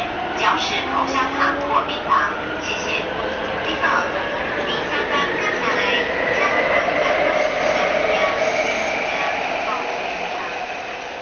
New Taipei City, Taiwan - walking into the MRT Station
walking into the MRT Station
Sony Hi-MD MZ-RH1 +Sony ECM-MS907
Banqiao District, New Taipei City, Taiwan, 25 January 2012, ~19:00